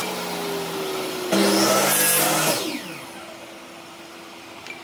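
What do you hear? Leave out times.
A run of sharp knocks, about a dozen in quick groups.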